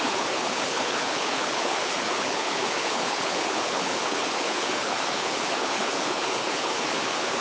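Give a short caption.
Small mountain waterfall rushing steadily, a constant even hiss of falling water.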